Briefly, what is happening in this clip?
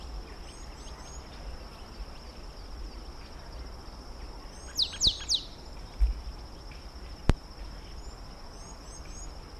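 Bird calls.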